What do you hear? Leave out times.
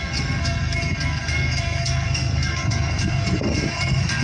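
Mechanical railroad-crossing bell ringing in rapid, even strokes, its steady ringing tones running on beneath the strikes; the bell is said to be close to failing. A low rumble lies under it.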